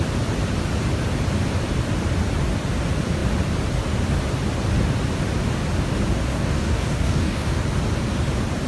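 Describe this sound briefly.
Palovit Waterfall crashing down close by: a loud, steady rush of falling water.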